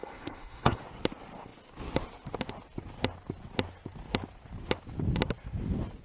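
Footsteps crunching in snow, a short crisp crunch about every half second, with a louder muffled rustle near the end.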